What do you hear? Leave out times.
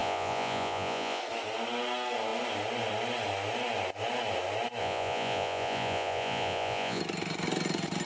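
Stihl chainsaw engine running continuously, its pitch wavering up and down, with a few brief rises in revs.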